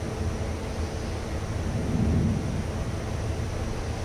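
Steady background hiss of room tone, with a faint low swell about two seconds in.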